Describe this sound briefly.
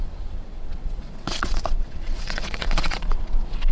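A leather-gloved hand picking up and turning over a rock over a pile of loose broken rock: several rustling, scraping bursts with a few sharp clicks.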